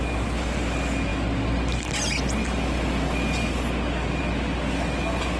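Steady background din of city traffic and construction work with a constant low hum, and a brief, sharp, high-pitched clatter about one and a half seconds in.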